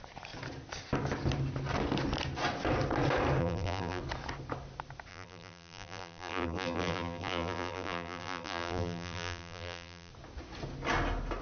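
Handling noise: scattered clicks, knocks and rustles as hands move about the dryer motor and pick up multimeter test probes, the loudest knock about three seconds in, over a low hum that comes and goes.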